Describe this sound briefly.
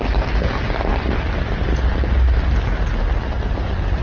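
Rain falling on an umbrella over a steady hiss of rain.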